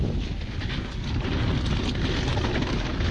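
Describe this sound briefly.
Electric mountain bike ridden down a wet, muddy trail: wind buffeting the microphone over the continuous rattle of the bike and its tyres on the rough ground, with frequent sharp knocks from bumps.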